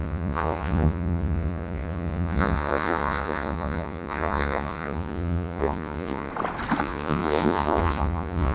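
Water splashing and sloshing in irregular bursts as a hooked trout is brought in to the net, over a low rumble of wind on the microphone.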